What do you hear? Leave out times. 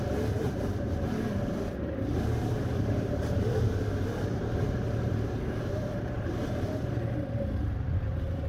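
Polaris snowmobile engine running steadily while the sled is ridden over snow.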